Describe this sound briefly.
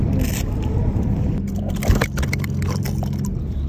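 Steady low rumble on the microphone.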